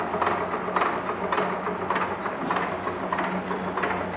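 1919 Economy 2½ hp Model E hit-and-miss engine running, a steady hum with a regular mechanical click about twice a second.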